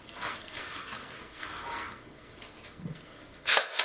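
AR-15 rifle being handled and made safe: soft rustling and handling noise, then near the end two sharp metallic clacks as the charging handle is pulled and the action is worked to clear it.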